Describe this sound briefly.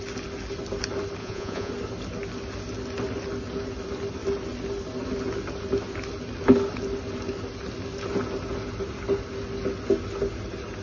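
Broth with fusilli pasta and shredded chicken boiling in an enamel pot as a spoon stirs it, over a steady low hum.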